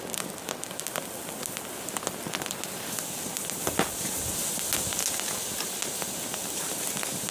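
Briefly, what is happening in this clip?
Small stick fire in a wire pack-grill wood stove crackling, with frequent irregular sharp pops and snaps over a steady hiss.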